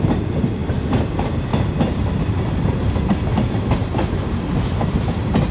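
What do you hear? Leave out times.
Freight train rolling past, its wheels clicking and clattering steadily over the rail joints.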